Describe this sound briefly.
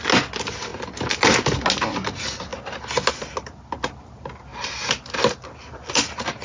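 Cardboard-and-plastic doll box being handled and opened: irregular sharp taps, clicks and crinkles.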